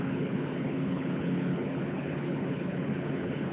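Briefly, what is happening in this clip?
Small single-engine propeller plane's engine and propeller droning steadily in cruise, heard from inside the cabin.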